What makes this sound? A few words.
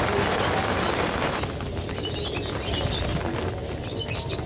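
rain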